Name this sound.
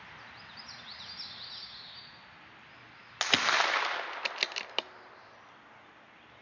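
rifle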